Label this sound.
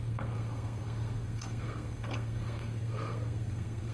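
breathing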